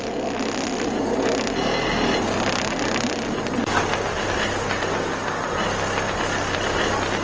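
DC Audio Level 3 10-inch subwoofers in a ported box tuned to 33 Hz, driven hard by an AudioQue 1200 amplifier and playing deep bass notes at high volume, heard from outside the car. The car and the hanging keys are shaking with the bass.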